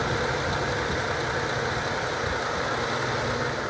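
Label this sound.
truck engine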